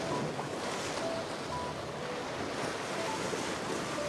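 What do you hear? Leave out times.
Rough sea water rushing and breaking in a steady wash, with wind buffeting the microphone.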